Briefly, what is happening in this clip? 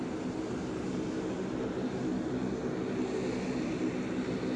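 De Havilland Dash 8-400 (Q400) turboprop taxiing, its twin propeller engines giving a steady droning hum with several held tones.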